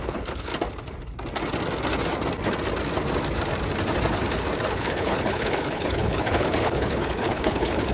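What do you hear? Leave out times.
Steady rain falling on a car's roof and windows, heard from inside the cabin.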